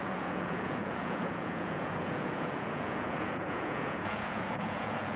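A steady engine drone with a low hum under a constant rushing, wind-like noise.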